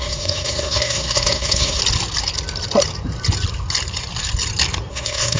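Two chain-linked nunchaku spun together, their metal chains jingling and rattling in a fast run of small clinks over a swishing rush, with a few sharper clacks about halfway and near the end.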